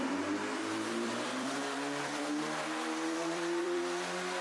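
Another car's engine held at raised revs, its pitch climbing slowly and easing back near the end. It is put down to a smog check.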